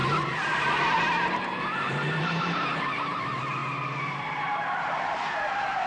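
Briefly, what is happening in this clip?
Car tyres squealing in a long, wavering screech over a running engine as a vehicle pulls away hard, from a film soundtrack.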